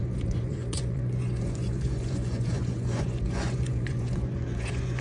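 A fork and a spatula tapping and scraping against a nonstick frying pan as they cut into the food, with one sharp click about half a second in, over a steady low hum.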